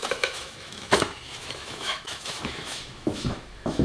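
Light knocks and faint scraping as a glazed, matted photograph with foam-core backing is pressed down into a wooden picture frame, the clearest knock about a second in.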